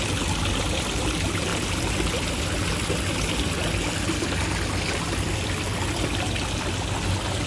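Steady running, trickling water in a koi pond, with a low steady hum underneath.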